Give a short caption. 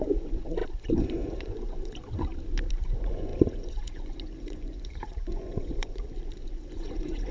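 Muffled underwater water noise heard through an action camera's housing: uneven sloshing and gurgling as a snorkeler moves in shallow water, with scattered small clicks and knocks.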